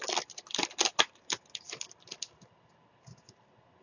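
Stack of trading cards being flicked through by hand: quick clicks and papery slides of card against card. A sharp click opens a busy run of them in the first two and a half seconds, then only a couple of faint ticks.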